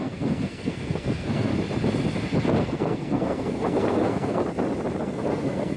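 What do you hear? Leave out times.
Passenger train coaches running along the track, heard through an open window: a steady rumble of the wheels on the rails with frequent irregular knocks and clatter.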